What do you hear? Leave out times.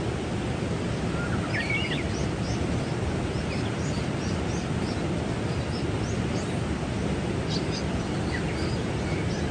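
Waterfall rushing steadily.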